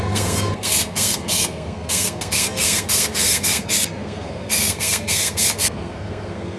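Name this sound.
spray can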